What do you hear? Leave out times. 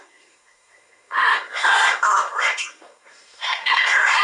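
Double yellow-headed Amazon parrots calling and chattering in loud bursts.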